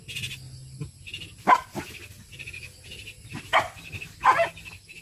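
A dog barking four times, short sharp barks spaced a second or so apart.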